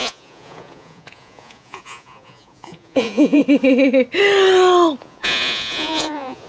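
Raspberries blown against a baby's skin: a short buzzy blow at the start, then about halfway through three longer buzzing blows with a wobbling, falling voiced tone.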